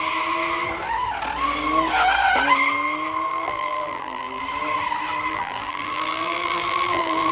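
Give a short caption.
BMW F22 2 Series coupé drifting: its engine held at high revs, the pitch wavering as the throttle is worked, over the skidding and squeal of the rear tyres.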